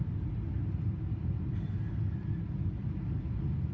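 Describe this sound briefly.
Airliner cabin noise in flight: the jet engines and rushing air make a steady, loud low rumble.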